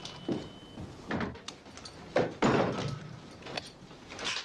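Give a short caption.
A scuffle.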